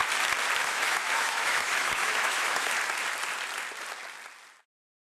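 Theatre audience applauding: dense, loud clapping that fades over about a second and then cuts off abruptly near the end.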